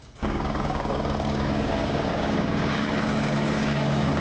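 Loud, steady engine drone with a low hum and a fast flutter, cutting in abruptly about half a second in.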